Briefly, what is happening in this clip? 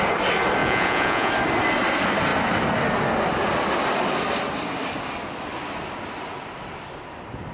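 Jet engines of an Airbus A320-family airliner whining as it flies in low on approach.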